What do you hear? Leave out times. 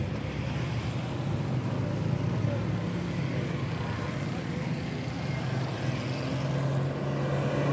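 Road traffic heard from a moving vehicle: car and motorcycle engines running with tyre and road noise as a convoy drives along the highway.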